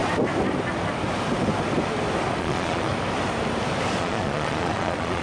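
Steady wind on the microphone mixed with the wash of river water, an even rushing noise that cuts out completely for a moment just before the end.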